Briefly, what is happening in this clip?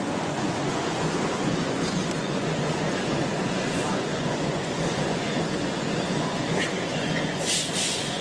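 Vintage English Electric tram car running along street rails, heard from the driver's platform: a steady rumble and rattle of the car on the track.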